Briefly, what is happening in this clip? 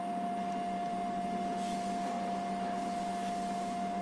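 Delta VFD control panel running on test with its drive-fed motor: a steady high whine and a lower hum over a constant rush, holding at one pitch throughout.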